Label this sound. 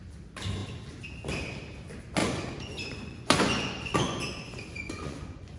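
badminton racket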